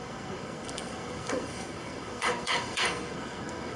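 Three quick, sharp clicks about a third of a second apart, a little past halfway through, over a quiet room hush.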